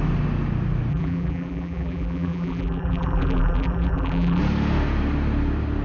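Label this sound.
road traffic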